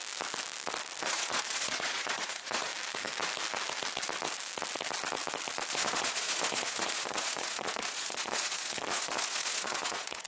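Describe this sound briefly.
Multi-tube consumer firework cake firing.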